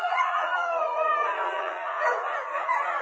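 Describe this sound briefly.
Dogs, among them a husky, howling: long, wavering howls that rise and fall in pitch, one after another with short breaks between them.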